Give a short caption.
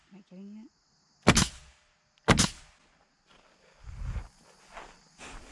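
Pneumatic nail gun driving nails through rough-sawn siding boards.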